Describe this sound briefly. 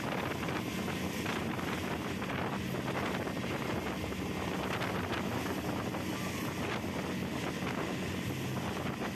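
Motorized outrigger boat (bangka) under way: its engine running steadily, with wind buffeting the microphone and the hiss of water spraying off the outrigger floats.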